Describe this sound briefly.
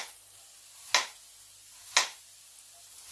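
Kitchen knife slicing a raw potato into thick rounds on a plastic cutting board.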